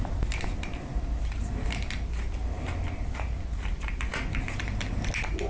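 Phillips screwdriver turning small screws out of the underside of a toy car: faint, irregular clicks and scratches of the tip working in the screw heads and the plastic body being handled.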